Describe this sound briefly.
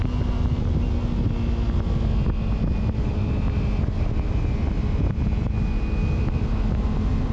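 Road vehicle under way.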